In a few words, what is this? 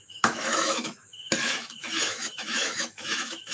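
spatula scraping pan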